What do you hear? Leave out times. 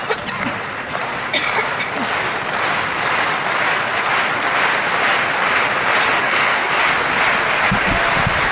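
Crowd applauding a won point.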